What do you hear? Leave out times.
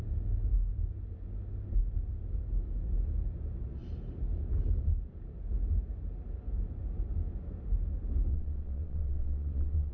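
Car engine and road noise heard from inside the cabin: a low, steady idle while stopped at a traffic light.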